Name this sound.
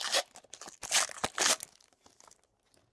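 card pack wrapper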